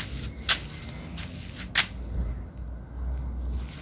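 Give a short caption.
Irregular clicks and scuffs of footsteps on brick paving, over a low rumble of the phone being handled.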